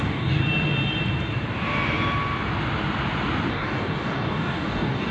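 Steady road traffic noise, with a couple of short, faint tones about a second and one and a half seconds in.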